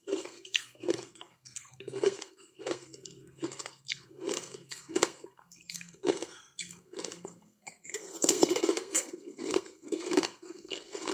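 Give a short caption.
Close-up crunching and chewing of a hard, translucent round treat, bite after bite in quick short crunches.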